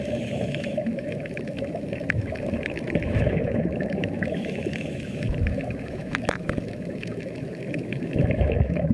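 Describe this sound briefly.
Air bubbling and gurgling out of helmet-diving helmets, heard underwater.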